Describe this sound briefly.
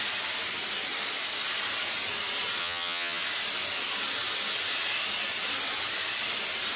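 Dyson Airwrap Complete blowing air through its flyaway attachment.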